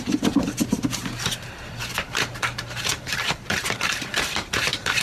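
Oracle tarot cards being shuffled and handled in the hands: many irregular soft clicks and flicks of card edges.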